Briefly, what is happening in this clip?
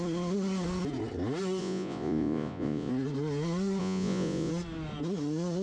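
Yamaha YZ125 two-stroke motocross bike engine heard from an onboard camera, held at high revs over wind and track noise.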